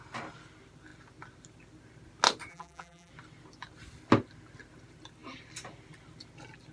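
Sparse small clicks and knocks of a fork and food containers handled at a table during a meal, with faint chewing. Two sharper knocks come about two and four seconds in.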